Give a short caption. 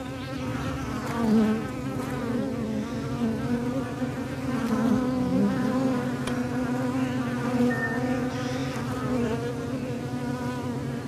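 A colony of honeybees buzzing around an opened hive: a steady, dense hum of many bees at once, their overlapping wingbeat tones wavering slightly in pitch.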